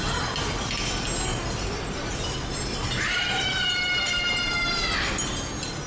Escher Wyss, Zürich, Sound and the City - Sound and the City #16
Klangliche Intervention im Stadtraum: hohe Klingelgeräusche schärfen die Wahrnehmung für das urbane Soundscape. Unter der Viaduktbrücke ist ein vom Wind bespieltes Klangobjekt angebracht, das den urbanen Raum stark umfärbt. Der enge Strassenzug, der auf die Brücke hinführt, transportiert die Verkehrsgeräusche der Hardbrücke als tiefes Rumpeln, die Ventilatoren der nahen Kehrichtverbrennungsanlage grundieren. Die Rufe eines Kindes wirken zwischen den groben Steinwänden des Viadukts wie in einem Innenraum.
Art and the City: Franziska Furter (Mojo, 2012)
Zurich, Switzerland, July 2012